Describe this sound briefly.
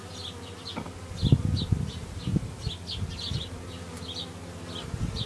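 Honeybees humming at a hive entrance, a steady low drone from a newly hived swarm of mixed Carniolan and Italian bees.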